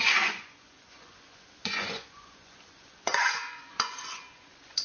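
Chef's knife scraping and tapping against the rim of a stainless steel mixing bowl, three scrapes about a second and a half apart, followed by a sharp tap. The metal rings briefly after the louder strokes.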